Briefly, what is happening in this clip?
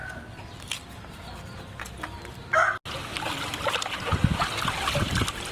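Chickens clucking and a rooster crowing, with a knife scraping the hide of a cow's foot.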